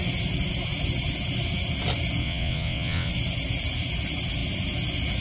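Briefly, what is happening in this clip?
Night insects, crickets and the like, chirring in a steady high chorus over a low rumble.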